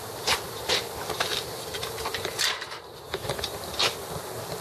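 Footsteps on a concrete patio: a few irregular soft scuffs and clicks, mixed with handling noise from the handheld camera.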